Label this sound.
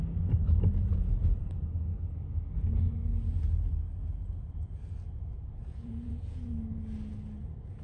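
semi-truck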